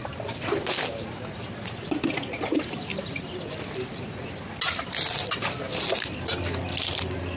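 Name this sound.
water splash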